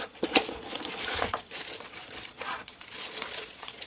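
Clear plastic film crinkling around a metal plaque as it is handled and lifted out of its box, with a couple of light knocks in the first second and a half.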